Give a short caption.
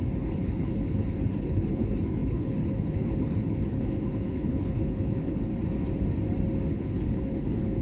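Jet airliner cabin noise heard from a window seat while descending: a loud, steady rumble of engines and airflow with a faint steady hum tone over it.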